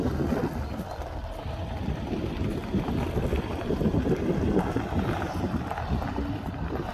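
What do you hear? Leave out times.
Wind buffeting the microphone, with a Hymer motorhome's engine running as it drives slowly past and turns to park.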